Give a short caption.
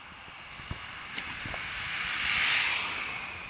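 A car passes on the road.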